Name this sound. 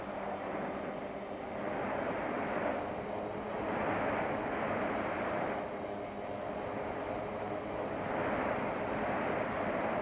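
airplane motor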